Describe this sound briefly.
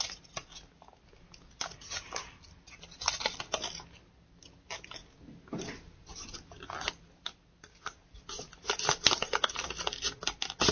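Origami paper being folded and pressed into creases by hand: irregular soft crinkles and crackles with short pauses.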